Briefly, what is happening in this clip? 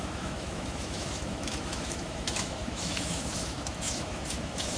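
A hand rubbing chili seasoning paste into the skinned flesh of a whole crocodile.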